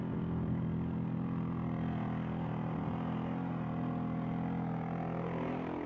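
Quad ATV engine labouring up a steep grassy slope under throttle. It grows louder as the machine comes close, then eases off and drops away about six seconds in.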